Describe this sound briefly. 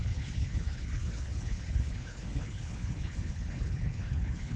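Steady machinery noise in a ship's engine room: a constant deep hum of running engines, with a broad rushing noise above it.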